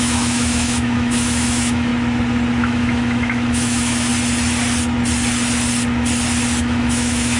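Airbrush spraying acrylic paint, its air hiss cut off several times in short breaks as the trigger is let off; the longest break starts about one and a half seconds in and lasts nearly two seconds. A steady low hum runs underneath.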